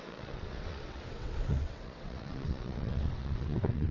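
Wind buffeting an action camera's microphone, with sea surf breaking below; the buffeting grows stronger near the end.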